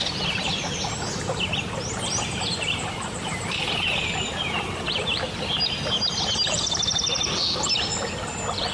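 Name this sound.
songbird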